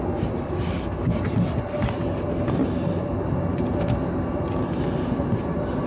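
Steady low hum with a few short, light clicks and knocks from a spring and latch parts being handled in a car's frunk.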